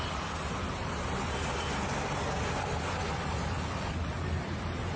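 Steady low rumble of road traffic, vehicles running past on the street.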